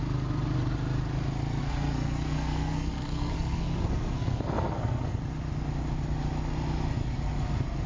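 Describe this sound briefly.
Quad bike (ATV) engine running steadily under way, heard from the rider's seat, its pitch rising and falling a little with the throttle.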